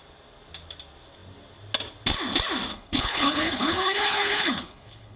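Air impact wrench on the 3/4-inch band adjuster nut of a 46RE automatic transmission: a few sharp rattling blows a little over two seconds in as the nut breaks loose, then the tool spins up and runs freely with a steady whine for about a second and a half before stopping.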